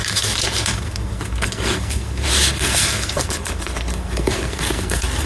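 A sheet of kami origami paper rustling and crinkling under the fingers as it is folded edge to crease and smoothed flat, in short scattered crackles.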